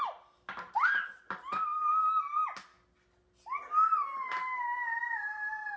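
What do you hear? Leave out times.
A toddler's high-pitched, drawn-out vocalizing: three long held calls rather than words.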